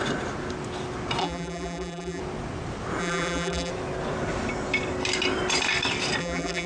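Small steel drum-brake parts clinking and rattling as they are handled and set down: a single click about a second in, then a quick cluster of metallic clinks around five to six seconds in.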